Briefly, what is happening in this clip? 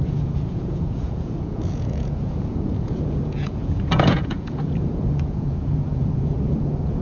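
Steady low hum of a motor.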